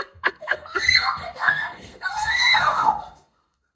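People laughing and shrieking in two long loud bursts, which cut off suddenly about three and a half seconds in.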